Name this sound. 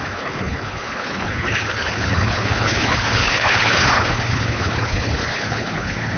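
waves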